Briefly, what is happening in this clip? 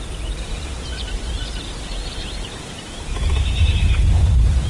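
Spring beaver-pond ambience: a chorus of short, high chirping calls repeating throughout.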